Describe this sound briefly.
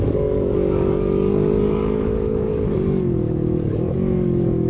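Sport motorcycle engine under way, heard from the rider's seat: its pitch climbs and drops back several times as the rider works the throttle and gears. A steady low rumble lies under it.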